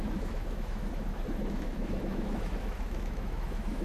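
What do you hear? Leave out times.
Boat engine running steadily at low revs, with wind buffeting the microphone and water washing against the hull.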